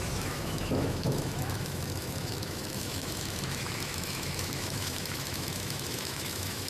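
Coconut oil sizzling steadily in a non-stick pan as a piece of masala-coated fish is laid in to shallow-fry.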